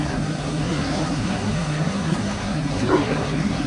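Steady low hum under indistinct background voices of people talking in a busy hall, with a few faint spoken words.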